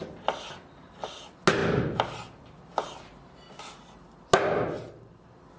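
Kitchen knife cutting fat into cubes on a wooden cutting board: uneven light taps of the blade on the board, with two heavier chops, about two seconds and about four and a half seconds in.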